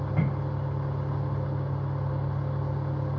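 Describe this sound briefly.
Metal lathe running steadily, its motor and spinning three-jaw chuck giving a low hum during a polishing operation.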